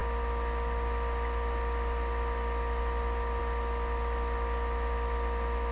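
A steady, unchanging hum made of several fixed tones, the deepest the strongest, over an even hiss.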